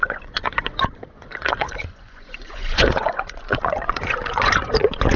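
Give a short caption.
Sea water splashing and sloshing over a camera held at the surface by a swimmer, the camera ducking under and back up, gurgling while it is under. Irregular sharp splashes come one after another.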